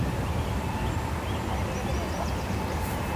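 Distant Norfolk Southern diesel freight locomotives give a steady low rumble under a steady insect drone. A few faint bird chirps come about one and a half seconds in.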